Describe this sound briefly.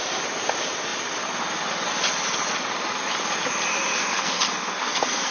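Steady faint outdoor background noise, an even hiss with a thin high-pitched drone over it and a few small ticks.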